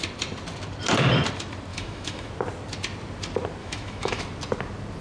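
A wooden door shutting with one heavy thud about a second in, over faint scattered clicks.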